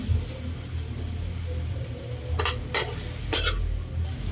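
Pork cubes frying with a faint sizzle in a metal wok while a metal spoon stirs them, striking the pan three times in quick sharp clanks in the second half.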